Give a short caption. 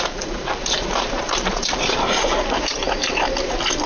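Close-miked wet chewing and lip-smacking of a mouthful of rice and oily chicken curry, eaten by hand, with frequent sharp wet clicks and squelches.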